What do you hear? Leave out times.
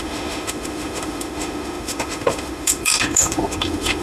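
Metal clinks and clanks as the cone-head guards and their screws are handled on a Hendey lathe headstock.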